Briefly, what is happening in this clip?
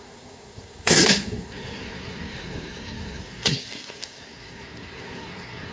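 A suppressed .22 LR bolt-action rifle (Savage Mark II) firing a subsonic hollowpoint round.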